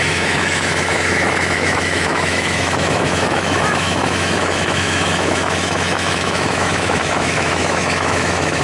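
Small motorboat's engine running steadily under way, a constant low hum with rushing wind and water noise over it, heard from on board.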